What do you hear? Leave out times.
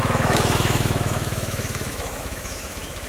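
A motor vehicle's engine passing by.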